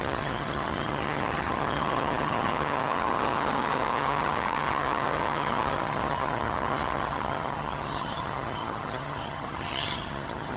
in the parking lot, traffic sound, early morning, birds chirping
Zoom H2n MS+XY